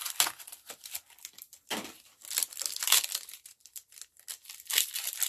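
Foil wrapper of a Pokémon card booster pack crinkling and tearing as it is handled and opened, in irregular crackly bursts.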